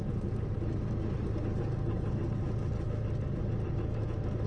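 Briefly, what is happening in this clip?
Engine of a snow-ploughing vehicle running steadily: a constant low hum with a faint steady whine above it.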